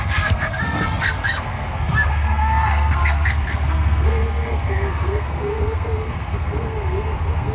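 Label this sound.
voices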